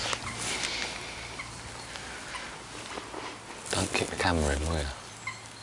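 A person's voice: one brief wordless utterance, about a second long, starting about three and a half seconds in, over a low steady outdoor background.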